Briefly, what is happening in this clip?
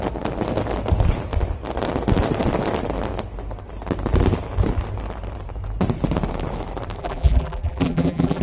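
Fireworks display: aerial shells bursting overhead in a dense, unbroken barrage of bangs and crackling, with a deep rumbling low end.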